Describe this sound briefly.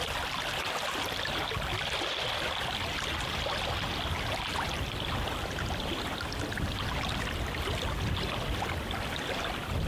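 Wind gusting against the microphone, with a rumble that swells and eases, over small waves lapping on a stony reservoir shore.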